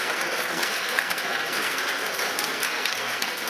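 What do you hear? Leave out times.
Stiga table hockey game in play: the rods and plastic players clicking and rattling fast and without pause, over a murmur of voices and the clatter of other tables in the hall.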